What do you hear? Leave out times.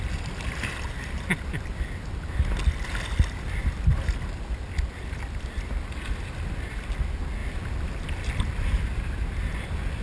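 Choppy water sloshing and splashing right against an action camera worn by a kiteboarder swimming in open water, over a low rumble of wind on the microphone. A few brief splashes stand out.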